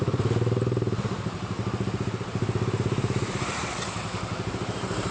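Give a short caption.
Motorcycle engine running at low speed.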